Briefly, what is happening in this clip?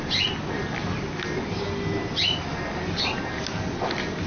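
A small bird chirping repeatedly.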